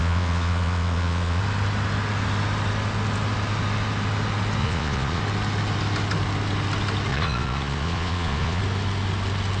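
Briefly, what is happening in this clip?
John Deere 4640 tractor's 7.6-litre turbocharged six-cylinder diesel engine running steadily while the tractor pulls and drives a working manure spreader, with a deep, even hum.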